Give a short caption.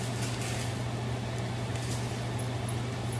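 Garlic and onion sizzling in melted butter in a stainless steel wok, over a steady low hum.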